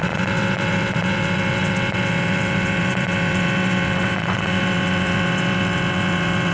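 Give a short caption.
Kflow portable electric coffee maker's small pump running with a steady hum, with scattered light ticks.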